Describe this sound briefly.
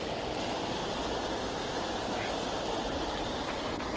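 Creek water rushing over shallow rapids, a steady hiss, with a few sharp clicks and knocks scattered through it.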